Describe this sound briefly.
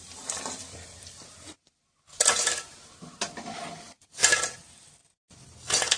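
Crisp fried tapioca chips dropped from a slotted metal ladle onto a perforated metal strainer plate: about five short clattering drops, each with a light metallic clink.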